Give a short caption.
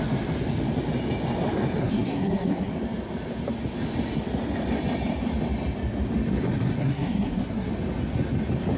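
Coaches of a long Indian Railways passenger train passing close by at speed.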